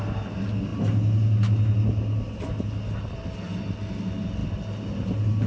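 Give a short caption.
Oil-well pumpjack running.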